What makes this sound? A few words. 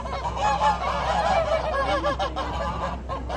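goose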